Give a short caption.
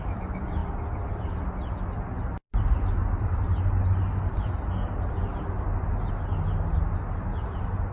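Outdoor ambience: small birds chirping now and then over a steady low rumble.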